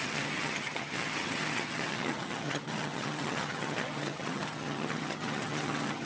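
Heavy hail and rain pelting down in a hailstorm: a loud, dense, steady hiss packed with the sharp ticks of hailstones striking.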